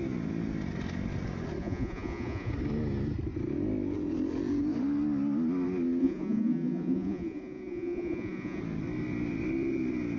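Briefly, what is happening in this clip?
Several motocross bike engines racing, overlapping, each revving up and dropping back over and over as riders accelerate and shift.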